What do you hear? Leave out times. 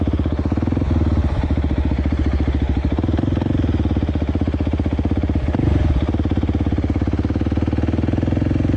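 Motorcycle engine running steadily while riding, its pitch dipping briefly and picking up again a few times.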